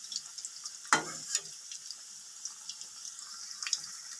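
Mixed-vegetable pakoras deep-frying in hot oil in an aluminium karahi: a steady sizzle with scattered crackles. A metal spatula knocks against the pan about a second in, with lighter knocks after.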